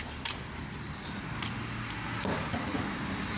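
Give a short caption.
Handling sounds: a few light clicks and taps of a hand tool against the plastic frame of a GoPro Media Mod.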